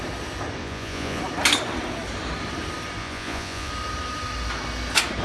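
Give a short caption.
Hydraulic crimping machine for metal roof sheet at work.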